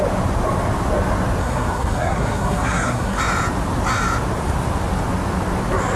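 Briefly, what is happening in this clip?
A flock of crows cawing.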